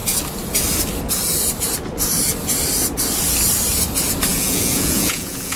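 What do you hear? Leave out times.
Aerosol spray-paint cans spraying in bursts.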